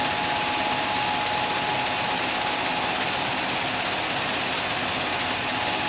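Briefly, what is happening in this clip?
Sand washing plant running: a vibrating dewatering screen driven by two vibration motors shakes wet sand.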